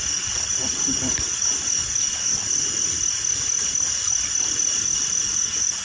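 Night insect chorus: crickets trilling steadily in several high-pitched layers, one with an even pulsing beat. A single faint click comes about a second in.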